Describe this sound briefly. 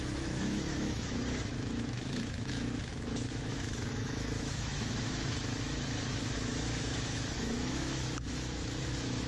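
ATV engine running under way on a rough trail, its revs rising and falling continually.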